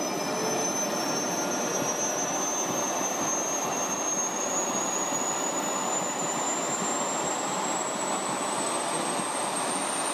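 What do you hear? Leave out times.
Wren 44 K model turboprop engines of a twin-engine model Cessna 425 spooling up after starting.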